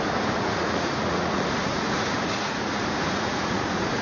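Freight train of tank wagons rolling past on the station track: a steady rushing noise of wheels on rails.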